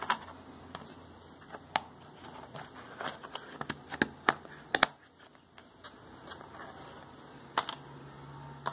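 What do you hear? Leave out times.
Plastic lids being pressed and snapped onto plastic food tubs, with irregular light clicks and knocks of plastic on plastic.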